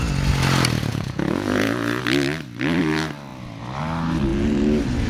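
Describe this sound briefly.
KTM 450 four-stroke motocross bike ridden on a track.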